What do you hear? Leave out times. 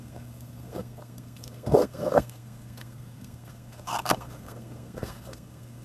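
Crickets crawling and feeding in a plastic tub: faint scratching and crunching over a steady low hum, with a few sharper knocks.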